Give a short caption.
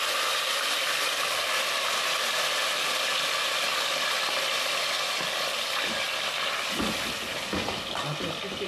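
Cooked beans frying in hot oil and garlic in an aluminium pot while being stirred with a spoon, the step that seasons the beans.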